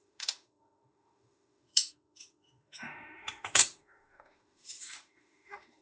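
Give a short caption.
Loose metal parts from a dismantled battery charger being handled and set down on a workbench: a scattering of sharp metallic clicks and clacks, about half a dozen.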